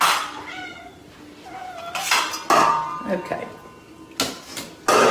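Metal utensils clanking against a stainless steel stockpot and bowl: a handful of sharp clanks with a brief metallic ring, the loudest about five seconds in.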